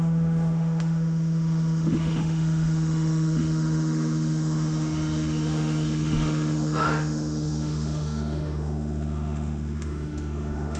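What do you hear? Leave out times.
A steady low mechanical hum, like an engine or motor running, that sinks slowly and slightly in pitch, with scattered faint clicks and rustles.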